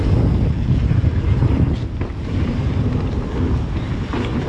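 Wind buffeting the camera microphone as a mountain bike is ridden fast down a dirt trail: a steady, loud, low rumble with a few brief knocks from the bike and trail.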